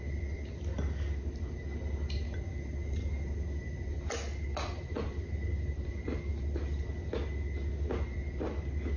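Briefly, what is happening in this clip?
Close-miked chewing of firm, unripe Indian mango, with irregular sharp crunches and wet mouth sounds, over a steady low hum.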